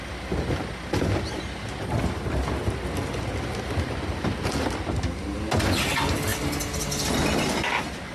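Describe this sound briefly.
Rear-loader garbage truck's bin lifter at work over the truck's steady running engine.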